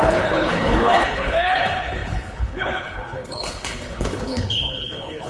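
Floorball game sound in a sports hall, echoing: players shouting, and the clack of sticks and ball with sharp knocks a few seconds in. Near the end a short, high whistle blast sounds.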